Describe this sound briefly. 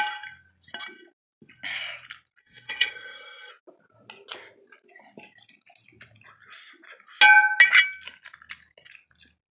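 Metal fork clinking and scraping against a ceramic plate while picking up leftover noodles.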